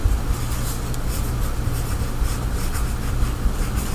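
Pencil writing on lined notebook paper: a quick, irregular run of scratchy strokes over a steady low hum.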